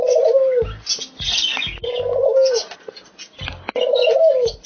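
Mourning dove cooing: three low coos about two seconds apart, the last the loudest. Faint high chirps from other birds come between them.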